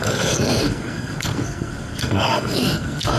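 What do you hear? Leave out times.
Close-up eating sounds of pani puri: crisp puris cracking and crunching between the teeth in a run of sharp clicks, with wet chewing and noisy breaths through the nose and mouth.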